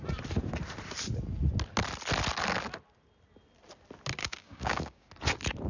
Sound effects > Objects / House appliances
Ipad Drop + curse
5 years ago I worked at a research interview place and dropped an Ipad. I later found out the audio was still recording, so here is the sound of that drop from the Ipad's POV.
broken, shit, swear, drop, ipad, crash, smash, crush